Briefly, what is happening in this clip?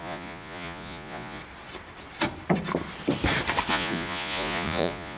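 A curtain being fitted onto its metal rod over a van window by hand: fabric rustling and rubbing, broken by scattered knocks and clicks.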